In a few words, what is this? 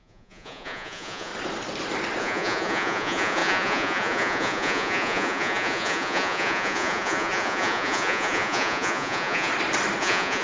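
audience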